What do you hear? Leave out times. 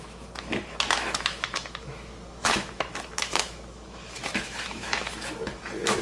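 Plastic pouch with a zip-lock seal being worked open by hand: crinkling plastic with irregular sharp clicks and snaps as the seal is picked at.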